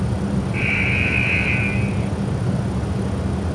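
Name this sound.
ambient noise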